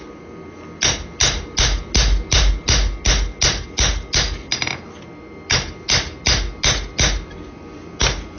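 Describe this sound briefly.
A steady hum with a few scattered metal clinks.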